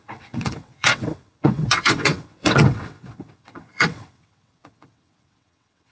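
A string of irregular knocks, clunks and clatters as a caught fish and fishing gear are handled on a sailboat deck. The knocks stop about four seconds in.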